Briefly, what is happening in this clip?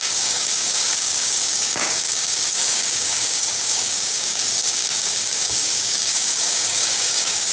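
Bacon and sausage patties sizzling steadily on an electric griddle, with a few sharp clicks of the spatula against the griddle plate.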